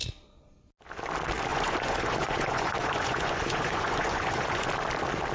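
Two quick knocks, then after about a second of silence a pot boiling on the stove, a steady bubbling crackle.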